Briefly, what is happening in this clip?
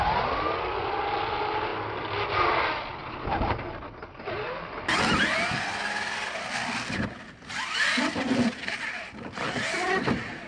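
Radio-controlled monster truck's motor revving up and down in quick rising and falling whines.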